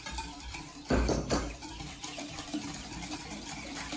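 A utensil stirring in a mixing bowl, clinking against its side, as warm milk is mixed into egg yolks and sugar for a vanilla custard. A quick run of louder knocks about a second in, then fainter stirring.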